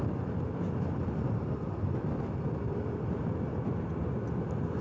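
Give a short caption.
Steady wind rush on the microphone of a moving motorcycle, with the engine and road noise running underneath.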